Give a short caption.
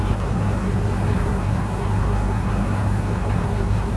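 Steady low machine hum, like an idling engine. It is even throughout.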